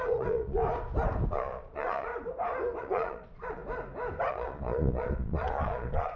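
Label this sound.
dog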